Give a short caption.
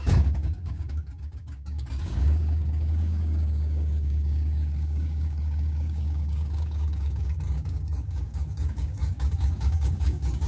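2001 Chevy Silverado engine starting and idling through long-tube headers and a 3-inch straight pipe, super loud.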